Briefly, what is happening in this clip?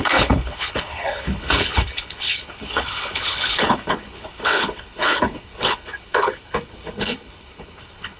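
Irregular clicks, taps and light knocks from hand work at a refrigerator and its surrounding cabinet.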